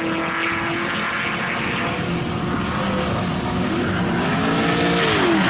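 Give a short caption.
Drift cars sliding under power, one after another: engines revving up and down hard over screeching tyres. The sound changes abruptly a few times as one car's pass gives way to the next.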